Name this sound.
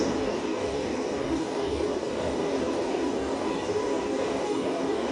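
horn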